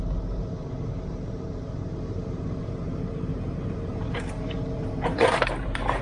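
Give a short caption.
A steady low mechanical hum.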